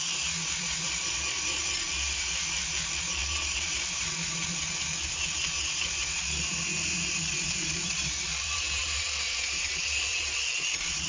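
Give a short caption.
Handheld angle grinder with an abrasive wheel running against a rusty steel shovel blade, grinding off rust. Its high whine dips and recovers again and again as the wheel is pressed into the metal and eased off.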